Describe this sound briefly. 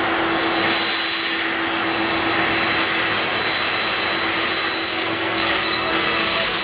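Airliner engines running with a steady hum and a high, steady whine over a wide rush of noise.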